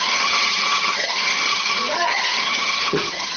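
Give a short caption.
Oxyacetylene cutting torch flame hissing steadily with a faint whistling tone, heating a seized steel cylinder pin.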